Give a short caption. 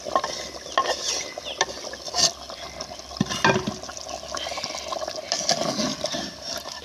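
Cauliflower, capsicum and half-boiled potato in liquid being stirred with a wooden spoon in a clay pot.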